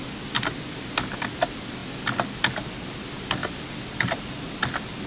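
Computer keyboard being typed on: a dozen or so separate keystrokes at an uneven, unhurried pace.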